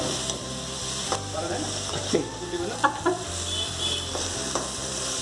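Onion and ginger-garlic masala sizzling in hot oil in a kadai while a metal ladle stirs it, with several sharp clinks of the ladle against the pan.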